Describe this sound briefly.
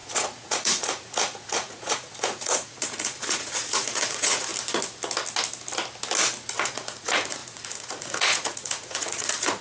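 Small screwdriver turning wing-mounting screws down through a foam model-airplane wing into embedded nuts: a run of irregular light clicks and ticks as the driver and screws work.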